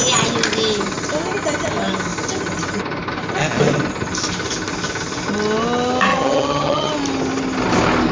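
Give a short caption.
Wordless voice sounds.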